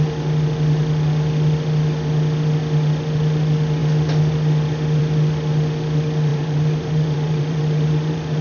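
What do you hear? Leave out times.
A steady low hum with a constant pitch and an even background hiss.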